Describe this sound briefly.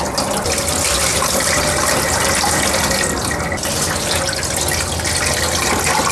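Water running and splashing in a stainless steel sink as rice is rinsed by hand in a rice cooker's inner pot.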